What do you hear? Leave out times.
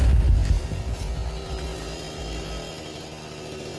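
Gas chainsaw cutting through a pine trunk.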